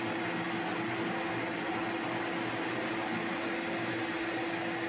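Victor metal lathe running steadily while a 20 mm cutter counterbores a spinning metal workpiece, chips curling off: a steady machine hum with one constant tone.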